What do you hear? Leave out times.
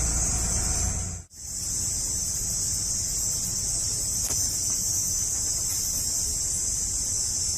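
Steady high-pitched chorus of crickets trilling continuously.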